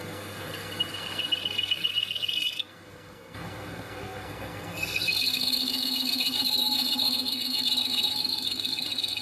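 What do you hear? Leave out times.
Metal lathe running while a twist drill in the tailstock chuck bores into the spinning metal workpiece, with a steady hum and scattered clicks of chips.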